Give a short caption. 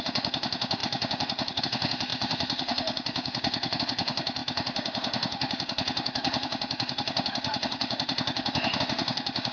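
A 7.5 hp pump-set engine running steadily with a rapid, even firing beat. It drives the water pump that sends water down the hand-turned drill pipe while the borewell is bored.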